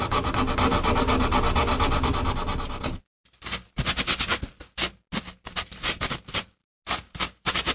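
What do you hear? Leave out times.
Sandpaper on a sanding stick rubbed rapidly back and forth over a carved wooden saw handle.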